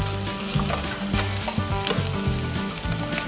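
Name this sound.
frying food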